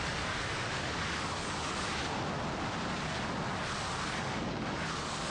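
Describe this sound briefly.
Heavy wind buffeting on the microphone over a Yamaha NMAX 155 scooter's single-cylinder engine and CRP bolt-on aftermarket exhaust, ridden at a steady road speed. The noise is loud and even throughout.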